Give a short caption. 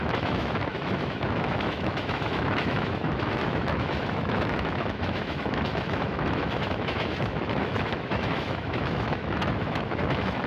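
A moving passenger train heard from the side of its coach: a loud, steady rumble of steel wheels running on the rails, dotted with many sharp clacks. Wind buffets the microphone.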